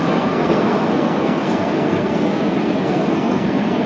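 Steady, even background noise of street ambience, with no distinct events.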